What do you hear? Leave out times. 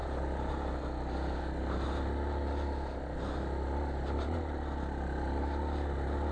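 Motorcycle under way on a dirt trail: steady engine drone with a heavy low wind rumble on the microphone.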